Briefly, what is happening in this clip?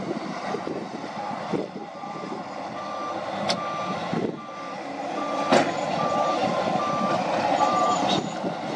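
Heavy diesel earthmoving machinery, a bulldozer and dump trucks, running steadily.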